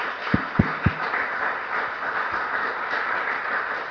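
Audience applauding steadily. Three dull low thumps fall close together in the first second.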